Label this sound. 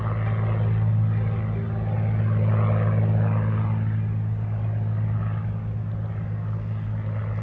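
airplane engine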